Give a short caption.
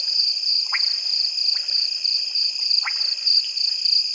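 Night chorus of frogs and insects at a waterhole: a steady, high, fast-pulsing trill.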